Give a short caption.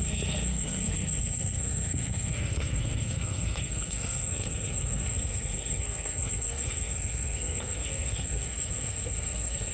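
Insects trilling in a continuous high-pitched chorus, over a low rumble.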